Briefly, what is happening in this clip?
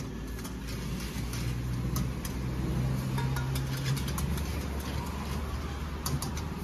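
Road traffic.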